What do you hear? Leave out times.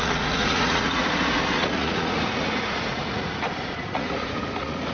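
Backhoe loader's diesel engine running under load while its front bucket pushes and scrapes through snow, with metallic clanking.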